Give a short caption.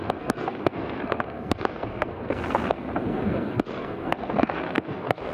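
Many fireworks going off at once: a dense, unbroken crackle of bangs and pops from firecrackers and aerial shells, with no pause.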